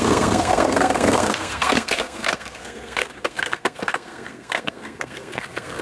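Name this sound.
skateboard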